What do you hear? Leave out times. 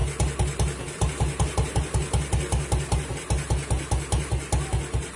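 Classic BSA British motorcycle engine idling.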